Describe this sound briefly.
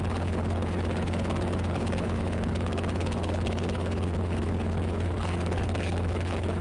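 Light helicopter in flight, heard from inside the cockpit: the engine and rotors give a loud, steady drone with a constant low hum that holds its pitch.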